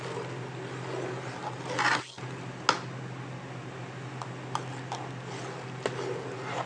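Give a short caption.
Metal spoon stirring milk with rice paste in a steel pot: soft liquid swishing with scattered light clinks and scrapes of the spoon against the pot, over a steady low hum.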